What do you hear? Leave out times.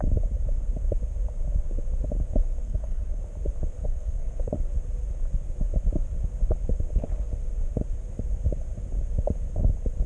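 Underwater audio from a camera submerged in a weedy pond: a steady low rumble with many scattered clicks and ticks and a faint high hiss.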